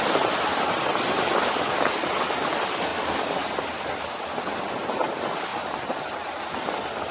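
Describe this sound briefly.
Wind rushing over the camera microphone during a fast downhill ride.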